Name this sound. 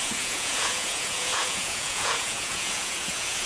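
water spray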